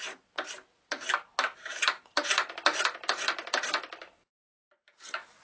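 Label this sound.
hand plane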